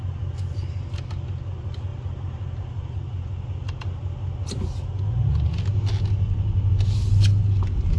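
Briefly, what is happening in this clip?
Cabin sound of a 2017 Audi S8 under way.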